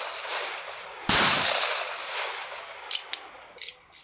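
A 9mm 1911 pistol fires a single shot. Its report rings out and fades slowly over about two seconds, following the dying tail of a shot fired just before. A few short, sharp clicks come near the end.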